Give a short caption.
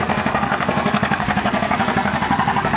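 Farm tractor engine running hard under full load as it pulls a weight-transfer sled: a loud, steady engine sound with rapid firing pulses.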